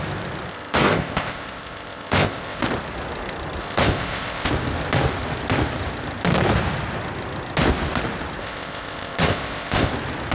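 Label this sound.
fireworks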